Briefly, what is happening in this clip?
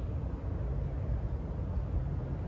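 Wind buffeting the microphone outdoors: a steady, loud low rumble that flutters constantly.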